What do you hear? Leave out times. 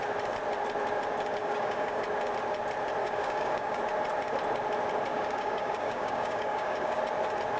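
Cab noise of an FS E.656 electric locomotive under way: a steady mechanical hum with several held whining tones over the running noise of the train on the track.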